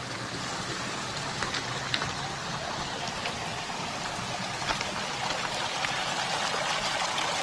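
Small mountain river running over stones: a steady rush and babble of water, with a few faint clicks.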